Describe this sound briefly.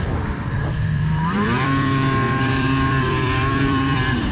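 2005 snowmobile engine running hard under changing throttle while being ridden, its pitch rising and falling again and again, with a big rev-up, a dip and a climb back again late on.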